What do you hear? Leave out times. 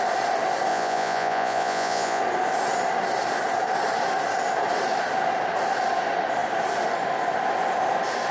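Taipei Metro C381 electric train running through a tunnel, heard from inside the car: steady running noise with a constant mid-pitched tone.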